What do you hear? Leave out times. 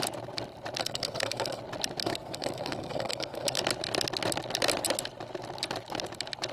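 Mountain bike rattling down a rough dirt-and-gravel track: rapid, irregular clicks and knocks over a continuous rumble of tyres on the ground.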